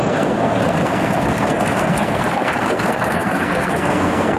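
Military pickup trucks driving past on a gravel road: loud, steady engine and tyre noise.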